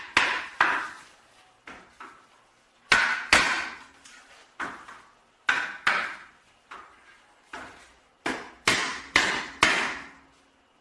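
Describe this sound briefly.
Claw hammer tapping the corner joints of a wooden canvas stretcher-strip frame: runs of sharp, light knocks with pauses between, driving the joints together until they sit flush and square.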